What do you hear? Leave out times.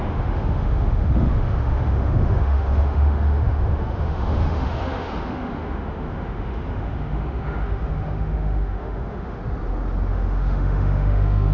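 Wind rumble on a helmet-mounted camera while cycling, with cars driving past on the road.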